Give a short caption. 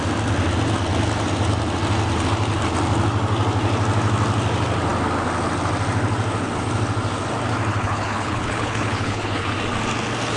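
Hitachi HID diesel-electric locomotive's engine running with a steady low drone as it hauls a passenger train past.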